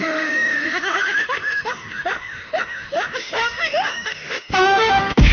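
Snickering laughter: a run of short, rising chuckles, about three a second, then a louder, higher laugh and a brief heavy thump just before the end.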